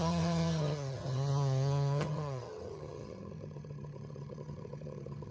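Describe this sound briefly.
Stihl MS 382 two-stroke chainsaw at full throttle ripping lengthwise through a red meranti log, the revs dipping and recovering as the chain bites into the wood.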